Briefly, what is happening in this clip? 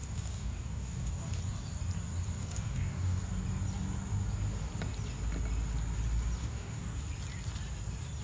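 Hands kneading and squeezing a crumbly rice-flour and grated-coconut dough in a clay pot, with soft scattered clicks and rustles over a steady low rumble.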